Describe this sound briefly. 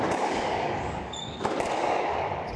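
Squash rally: the ball repeatedly smacking off rackets and the court walls and floor, echoing, with short squeaks of court shoes on the wooden floor.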